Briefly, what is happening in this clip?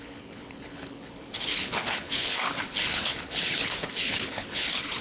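US dollar bills being counted by hand.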